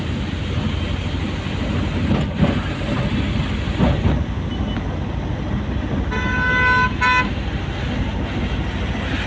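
Steady engine and road rumble heard from inside a moving car, with a vehicle horn: a faint toot at the start, then a long toot about six seconds in and a quick second toot right after.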